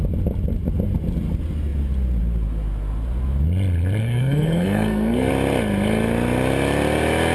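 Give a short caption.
Stock exhaust of a 2012 Mercedes C63 AMG Coupe's 6.2-litre V8, picked up at the rear bumper. The engine note falls as the car slows.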